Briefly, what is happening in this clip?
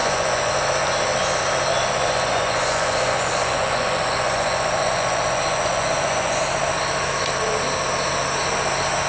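Steady chorus of Amazon rainforest insects: several unbroken high-pitched tones over a constant hiss.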